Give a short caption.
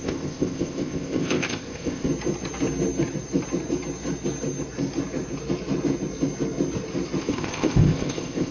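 Model train running on the layout's track: a steady, fast, rhythmic mechanical clatter of the motor and wheels.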